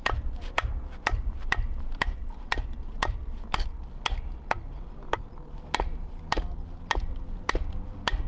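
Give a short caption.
Batoning kindling.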